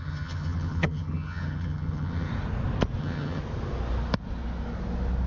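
An axe chopping into tree roots in the soil of a fence-post hole: four sharp strikes, roughly one every second and a half, over a steady low hum.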